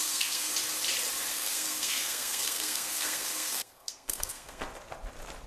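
A steady rush of water that cuts off suddenly about three and a half seconds in, followed by a few scattered dull knocks and thuds.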